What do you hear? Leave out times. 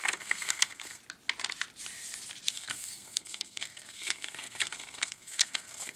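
A sheet of paper being folded and creased by hand into a paper airplane: irregular crinkling and rustling with quick, sharp crackles as the folds are pressed down.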